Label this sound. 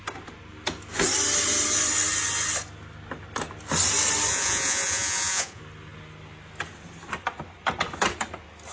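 cordless drill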